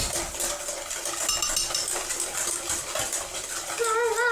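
Utensil clinking and scraping quickly and irregularly against a mixing bowl as egg whites are beaten for meringue. Near the end a voice starts singing over it.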